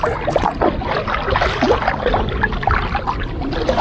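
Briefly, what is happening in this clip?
Wooden paddle dipping and splashing in the water with uneven strokes, with water lapping around a small wooden canoe.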